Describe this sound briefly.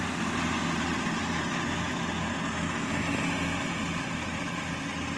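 Daedong combine harvester's diesel engine and machinery running steadily while cutting rice.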